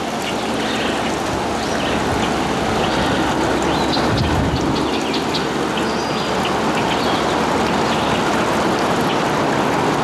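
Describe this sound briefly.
Outdoor woodland ambience.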